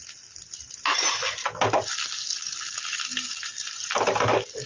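Tempering spices sizzling in hot coconut oil in a small pan: mustard seeds, urad dal, curry leaves, dried red chillies and fenugreek. A steady frying hiss swells louder twice, about half a second in and again near the end.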